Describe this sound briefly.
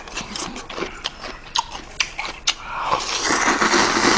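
Ramen noodles slurped from a bowl held to the mouth.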